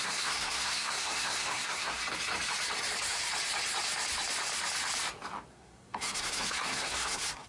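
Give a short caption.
Sanding sponge rubbed in quick back-and-forth strokes along a 3D-printed plastic stalk, a dry scratchy rasp.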